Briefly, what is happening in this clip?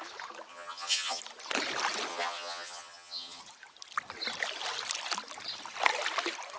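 A small boat being rowed through shallow water: irregular oar strokes splashing.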